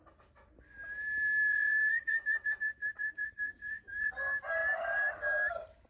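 A high, pure whistle starting about half a second in and held steady. It then breaks into a rapid trill of about five or six pulses a second, turns fuller and warbling near the end, and stops suddenly.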